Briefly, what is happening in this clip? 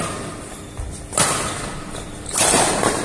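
Badminton rackets striking the shuttlecock during a doubles rally.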